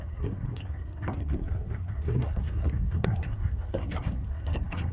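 Water lapping and splashing against the hull of a small open fiberglass fishing boat, over a steady low rumble, with one sharp click about three seconds in.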